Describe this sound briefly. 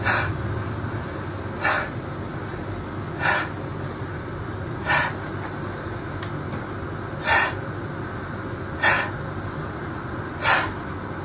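A man breathing hard from exertion during burpees.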